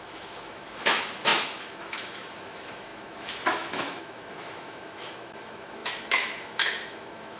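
Scattered sharp taps and clicks of things being handled at a desk, about ten in all, some in quick pairs and small clusters, over a faint steady room hiss.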